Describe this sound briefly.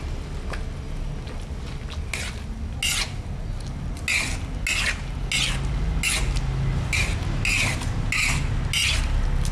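A metal spoon stirring and scraping long beans and potatoes in a little liquid in a large metal wok.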